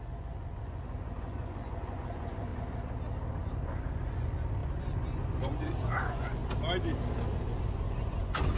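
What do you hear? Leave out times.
Scania truck's diesel engine idling steadily, heard from inside the cab.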